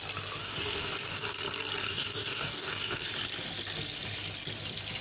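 Water pouring in a thin, steady stream from a small clay pot onto raw rice in a miniature clay pot, filling it to wash the rice.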